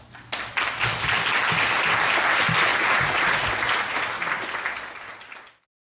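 Audience applauding, starting about half a second in, then dying down and cut off abruptly near the end.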